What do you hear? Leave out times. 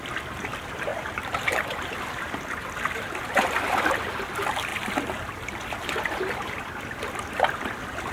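Steady watery rushing with many small scattered splashes, from sprint kayak paddles striking the water during a hard race pace.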